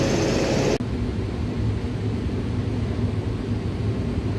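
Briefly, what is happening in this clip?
WAP-7 electric locomotive beside the platform: a steady whir with two faint held whining tones.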